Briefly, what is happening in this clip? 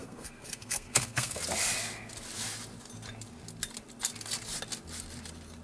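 Rolling pizza cutter slicing through a thin, crisp grilled pizza crust: irregular crunching and crackling clicks as the wheel cuts.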